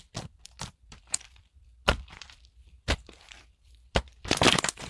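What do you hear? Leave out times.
Hands poking, squeezing and stretching thick white slime: many small sticky clicks and pops as air pockets burst, with louder crackling stretches while it is pulled and kneaded.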